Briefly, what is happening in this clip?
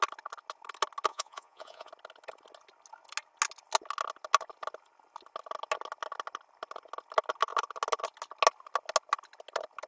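Hand tools clicking and scraping on a laptop's plastic top case and metal keyboard shield as the shield is pried loose.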